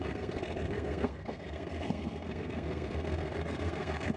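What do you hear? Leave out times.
Diesel-hauled passenger train running, a steady rumble of engine and coaches on the track.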